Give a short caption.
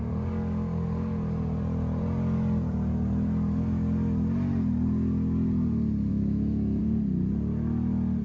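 Can-Am Outlander XMR 850 ATV's V-twin engine revving up and down, under load as it pushes through a flooded mud hole.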